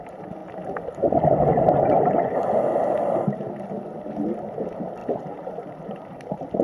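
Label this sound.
water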